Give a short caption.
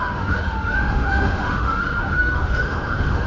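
Police car sirens.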